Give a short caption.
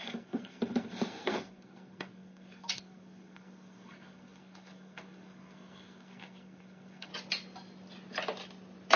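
Scattered clinks and taps of sliced hot dog pieces and fingers on a stainless steel frying pan and a wooden cutting board, coming in irregular clusters.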